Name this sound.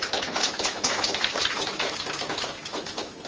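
footsteps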